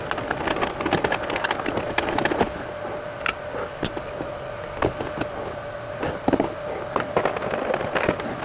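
Irregular light clicks and taps of hand work on the wiring in a circuit breaker panel, with a couple of sharper clicks about halfway through, over a faint steady hum.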